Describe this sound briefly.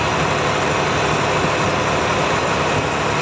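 Boat engine running steadily, a constant drone with no change in speed, over the rush of water around the hull.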